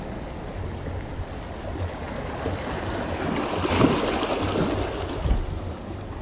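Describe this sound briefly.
Wind gusting over the microphone with water washing at the shore.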